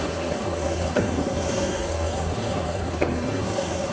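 Freeport SGS-1632AHD surface grinder running in its automatic grinding cycle: a steady motor hum with a constant tone, and a short knock twice, about two seconds apart.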